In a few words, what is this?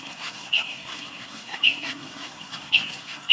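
dog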